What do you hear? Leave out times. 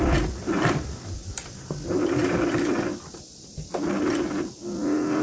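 Household sewing machine stitching through a leather tab on thick denim, running in short stop-start bursts with brief pauses between them.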